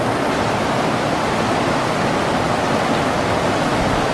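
River water rushing over rocks: a steady, even hiss.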